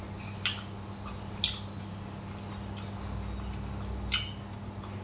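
A person eating with chopsticks and a spoon: three short clicks, under a second in, at about a second and a half, and a little after four seconds, over a steady low hum.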